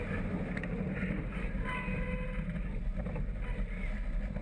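Off-road buggy's engine running hard under load in sand, heard from a camera mounted inside the roll cage.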